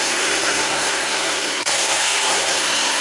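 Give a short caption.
A few faint knocks.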